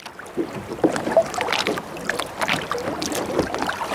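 Sea water lapping and slapping against the hull of a small rowboat, with irregular splashes over a wash of open-water ambience, fading in from silence just after the start.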